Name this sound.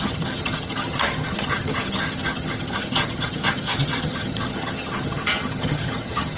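paintbrush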